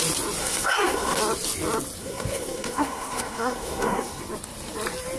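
Five-day-old Northern Inuit wolfdog puppies squeaking and whimpering while nursing, with one sharp squeal that rises and falls about half a second in, then thinner wavering whines.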